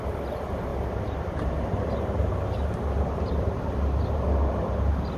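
Distant military helicopters flying over: a low, rumbling rotor and engine drone that swells and fades.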